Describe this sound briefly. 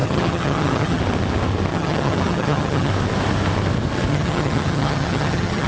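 Vibratory pile-driving rig running with a steady low hum, wind buffeting the microphone.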